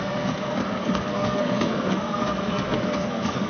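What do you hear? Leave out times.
7mm-gauge model diesel locomotive running past with a long train of hopper wagons: a steady hum from the locomotive.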